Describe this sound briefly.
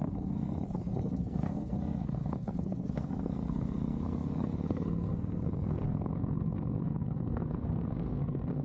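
Touring motorcycle cruising: a steady low engine rumble mixed with wind buffeting on the microphone.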